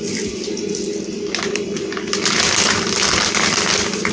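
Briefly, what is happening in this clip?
Clear plastic freezer bag crinkling and rustling in irregular spells as grilled eggplant, peppers and tomatoes are packed into it, with a few sharp clicks.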